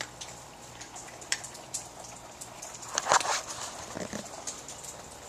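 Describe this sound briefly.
Cats crunching dry kibble: many quick, irregular crisp clicks.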